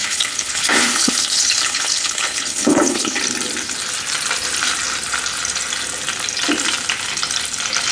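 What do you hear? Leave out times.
Chicken pieces frying in a pan of hot oil, with a metal spatula scraping and knocking against the pan as the pieces are turned.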